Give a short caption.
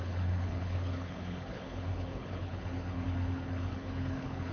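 Taiwan Railway DR3100 diesel multiple unit pulling out: its diesel engines run steadily.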